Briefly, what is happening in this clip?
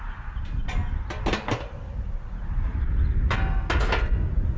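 Sheet-steel drum and lid of a barrel smoker clanking as they are set down, several sharp metallic knocks with a short ring.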